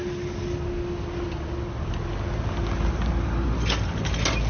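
Level crossing barrier's drive motor whining at one steady pitch as the boom rises, cutting out about three and a half seconds in once the barrier is upright. A few sharp knocks follow near the end.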